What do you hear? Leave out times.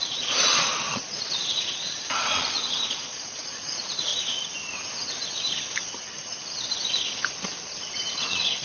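Outdoor ambience.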